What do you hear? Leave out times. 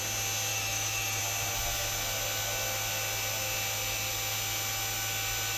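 Machine spindle running a 1 mm solid carbide micro drill (Sandvik CoroDrill 462-XM) into alloy steel under flood coolant: a steady machine hum with thin high whines over a hiss of coolant spray.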